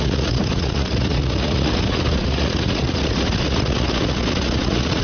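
Steady loud drone of an aircraft in flight: engine noise and rushing air, unchanging throughout.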